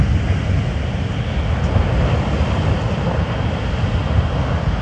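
Wind buffeting the microphone in a steady, choppy low rumble over the wash of surf breaking on the shore.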